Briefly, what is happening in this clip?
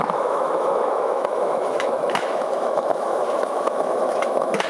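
Skateboard wheels rolling over rough concrete: a continuous gritty rumble with occasional sharp clicks.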